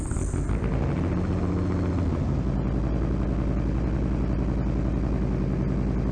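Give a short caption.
1991 Mitsubishi Galant VR4's turbocharged 4G63 inline-four starting up and idling through a custom slip-on race exhaust.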